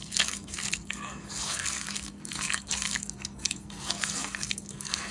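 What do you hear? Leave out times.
A hand squishing and turning raw prawns in a wet masala paste: irregular wet squelches and small clicks.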